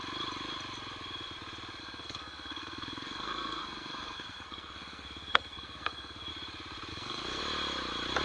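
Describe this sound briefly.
A 125 cc enduro motorbike engine running while riding a rough trail, revving up and down under load.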